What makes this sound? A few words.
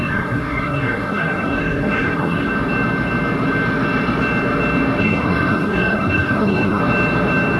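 crossing bell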